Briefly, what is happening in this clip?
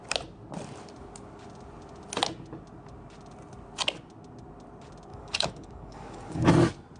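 Jelly slime made with instant snow powder being squeezed and pressed by hand, giving irregular wet squelches and pops, about ten in all.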